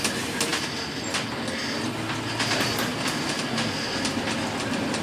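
Inside a moving double-decker bus: steady engine hum and road noise, with frequent irregular clicks and rattles.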